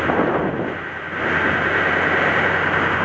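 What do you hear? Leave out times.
A large truck engine running steadily, a low hum under a loud, constant rush of wind and surf.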